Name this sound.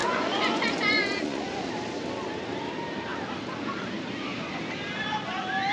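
screaming riders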